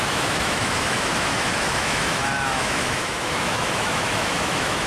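White water rushing steadily over the rock ledge of a river cascade, close to the microphone.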